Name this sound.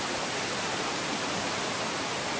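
waterfall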